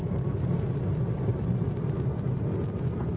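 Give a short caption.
Jet airliner's engines heard from inside the passenger cabin: a loud, steady low rumble.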